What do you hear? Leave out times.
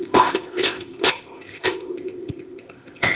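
Metal utensils clinking and scraping against a baking dish of lasagne.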